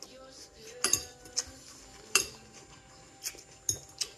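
Eating sounds from someone chewing a mouthful of noodles and vegetables, with several sharp clicks and light ticks scattered through.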